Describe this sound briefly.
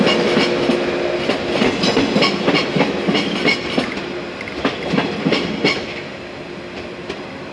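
Yellow electric commuter train passing close by, its wheels clacking over rail joints above a steady running hum.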